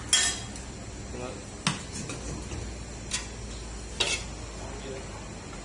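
A metal ladle and spoon clinking against stainless steel pots and bowls while sauce is ladled onto chicken: four sharp clinks a second or so apart, the first the loudest.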